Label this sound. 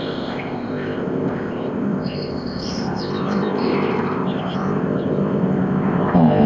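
birds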